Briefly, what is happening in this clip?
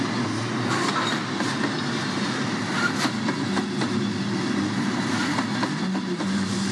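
Freight train's tank cars and gondolas rolling past close by: a steady rumble of steel wheels on rail, broken by irregular clicks and clanks.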